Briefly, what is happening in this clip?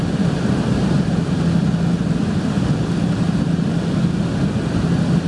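Cabin noise of a de Havilland Canada DHC-6-300 Twin Otter in flight: the steady drone of its twin turboprop engines and propellers.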